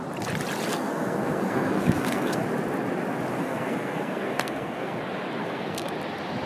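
Shallow surf washing in a thin sheet over rippled sand at the water's edge: a steady rushing wash with a few light clicks.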